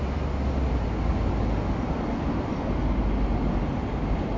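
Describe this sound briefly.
Chiba New Town Railway 9200 series electric train approaching along the platform and passing close, its rumble growing steadily louder.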